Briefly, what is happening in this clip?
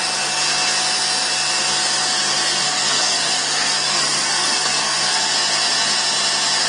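Stand mixer switched back on.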